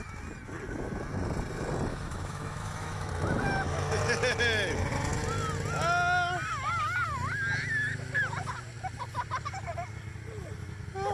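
Snowmobile engine running steadily as it approaches, getting louder about three and a half seconds in. Children on the towed sled shriek and shout over the engine through the second half.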